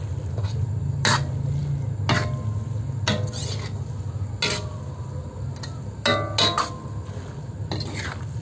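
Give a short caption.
A spatula stirring and tossing sotanghon glass noodles with vegetables in a pan.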